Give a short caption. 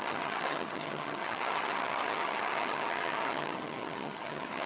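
Heavy thunderstorm downpour: a loud, steady rush of rain pouring down, rising and falling slightly in strength.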